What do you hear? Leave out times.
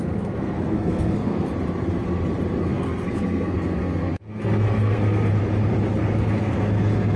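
Steady road noise inside a moving car on a concrete toll road: tyre and engine rumble.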